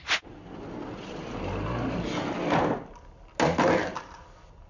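Small toy monster truck rolling with a rising rumble for a couple of seconds, then two sharp clattering knocks a fraction of a second apart as it strikes a hard surface. A single click comes just before the roll.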